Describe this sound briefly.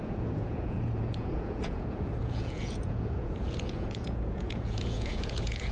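Steady low wind rumble on the microphone.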